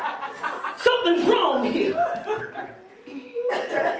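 A man preaching into a microphone, with a short pause about three seconds in.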